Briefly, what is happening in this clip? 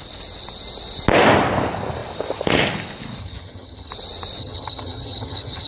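Small aerial firework shots going off one after another.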